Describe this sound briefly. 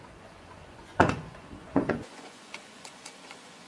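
Clicks and knocks of a Makita cordless circular saw and its guide-rail adapter being handled and adjusted by hand.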